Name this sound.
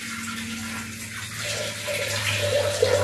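water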